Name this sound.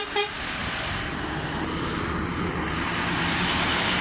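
truck horn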